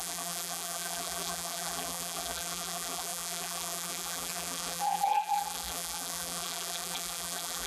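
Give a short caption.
Steam hissing steadily and loudly from a standing GWR 2800-class 2-8-0 steam locomotive. The hiss dips briefly.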